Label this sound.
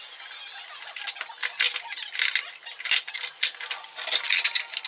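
screwdriver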